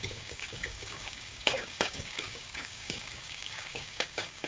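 Food sizzling as it fries in a pan, with a few sharp, irregular clicks and knocks of a utensil against it.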